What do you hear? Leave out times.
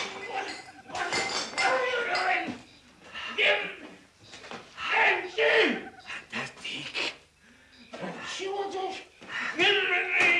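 A drunken man's voice, slurred and without clear words, rising and falling in pitch.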